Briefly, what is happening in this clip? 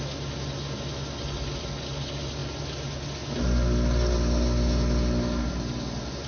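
HAAS Minimill HE vertical machining center running a cut with flood coolant spraying on the tool: a steady motor hum over the hiss and splash of coolant.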